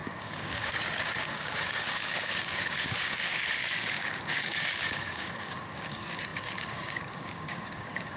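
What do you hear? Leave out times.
Granular NPK and KCl fertiliser pellets pouring from a plastic bag through a plastic funnel into a plastic soda bottle.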